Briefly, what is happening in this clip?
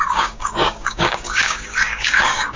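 Biting and chewing a slab of airy, rainbow-coloured ice: dense crackling crunches throughout.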